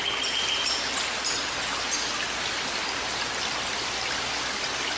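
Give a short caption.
Steady rush of a forest stream running over small rocky cascades, with songbirds chirping in short high calls over it.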